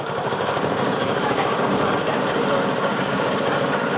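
Small boat's engine running steadily under way, a rapid, even chugging.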